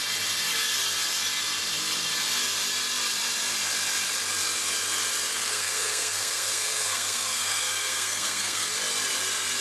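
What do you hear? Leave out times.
Scattered light taps and knocks of wood and a dagger being handled.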